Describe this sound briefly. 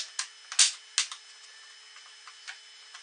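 Irregular clicks, taps and scraping as small plywood blocks and leather pads are handled and set down on a plywood workbench.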